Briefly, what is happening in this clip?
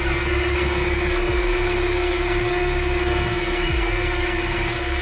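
Makita 700C router spindle on a CNC machine running at one steady high pitch while its bit mills a thin sheet.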